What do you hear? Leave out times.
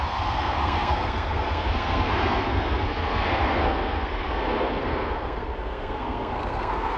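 Jet airliner's engines spooling up to high thrust.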